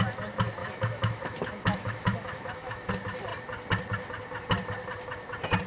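Slow-running engine of an old narrowboat idling with a steady, even knocking beat, a sharper stroke coming a little more than once a second.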